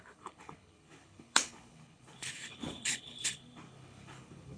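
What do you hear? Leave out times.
Clicks and plastic handling noises as an LED bulb's frosted diffuser dome is pressed onto its housing and the bulb is fitted into a test lamp holder.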